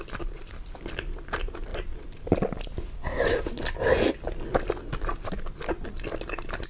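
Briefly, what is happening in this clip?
Close-miked chewing of sticky brown-sugar glutinous rice cake (ciba), with continuous wet mouth clicks and smacks.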